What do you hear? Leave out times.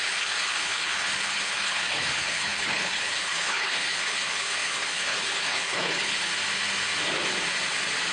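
Fimaksan automatic log carriage and hydraulic vertical band saw running: a steady hissing machine noise with a low hum, broken by several sharp knocks.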